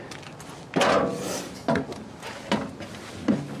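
Footsteps climbing an RV's fold-out entry steps: four heavy treads a little under a second apart, the first the loudest.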